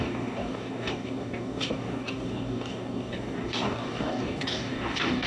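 A person quietly chewing food, with soft mouth clicks now and then, over a faint steady hum.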